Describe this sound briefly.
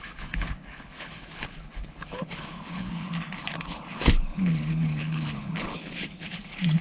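Suede gear gaiter and its plastic frame handled and folded inside out: faint rustling of the fabric and small plastic clicks.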